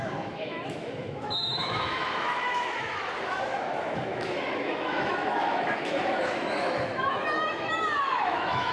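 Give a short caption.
Volleyball play on a hardwood gym court: the ball is struck and lands with sharp smacks, and athletic shoes squeak on the floor. Players and spectators talk and call out throughout, all echoing in the large gym.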